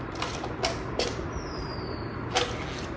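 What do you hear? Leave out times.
A baby's hand slapping and patting the plastic body of a toy rock crawler truck: irregular sharp taps, some close together.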